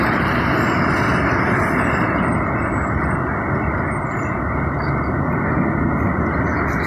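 Steady rushing noise of wind on the microphone and choppy sea water around a kayak.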